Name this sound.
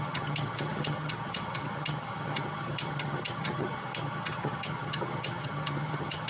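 stylus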